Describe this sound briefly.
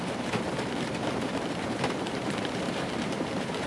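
Steady rain falling on an old car's roof and windshield, heard from inside the cabin, with many small ticks of single drops hitting the metal and glass.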